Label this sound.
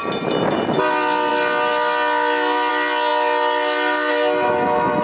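train horn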